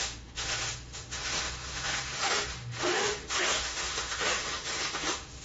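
A new box of aluminum foil being opened and handled: the cardboard and foil rustle and crackle in a run of short, scratchy bursts, the loudest about two and a half to three and a half seconds in.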